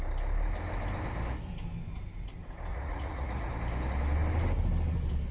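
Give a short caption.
Mercedes-Benz Actros 2636's V6 diesel engine idling, heard from inside the cab.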